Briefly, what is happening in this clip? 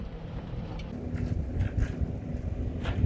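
Daihatsu Hijet mini-truck's 660cc engine running under load as it drives over rough sand, with many sharp knocks and bumps throughout.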